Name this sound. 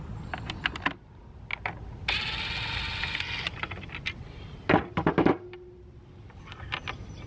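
impact driver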